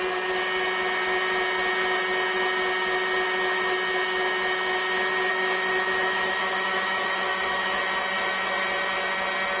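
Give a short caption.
KitchenAid Heavy Duty K5SS stand mixer running with an empty bowl, a steady motor and gear whine.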